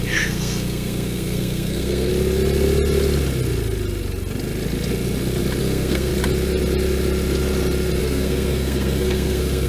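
Vespa GTS scooter's single-cylinder engine running under way, heard muffled. Its pitch rises about two seconds in, drops back a second and a half later, then holds steady.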